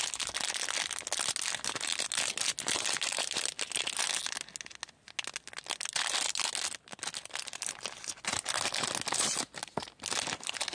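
Clear plastic toy packaging crinkling and rustling as it is handled and opened, with a short lull a little past the middle.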